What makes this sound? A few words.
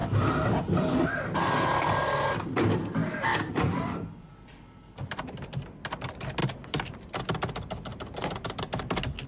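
printer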